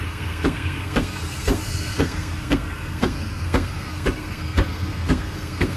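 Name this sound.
espresso machine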